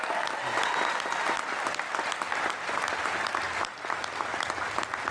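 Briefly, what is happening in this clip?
A large crowd applauding steadily, many hands clapping at once, in congratulation of the new graduates.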